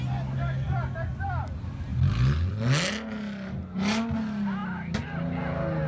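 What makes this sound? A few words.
car exhaust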